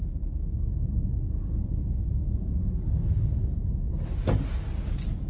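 Low, steady rumble of the Scania R truck's diesel engine idling, heard from inside the cab. A single sharp knock about four and a half seconds in.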